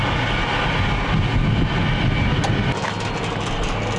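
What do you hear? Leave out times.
Steady jet engine noise on an airfield.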